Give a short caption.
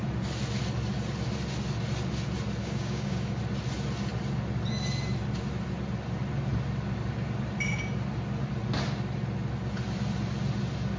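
Steady low mechanical hum, with scattered clinks and clatters of kitchenware.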